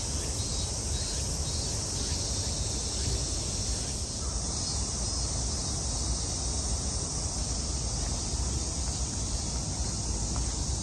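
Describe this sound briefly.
A chorus of cicadas buzzing steadily in a high, even drone, over a steady low rumble.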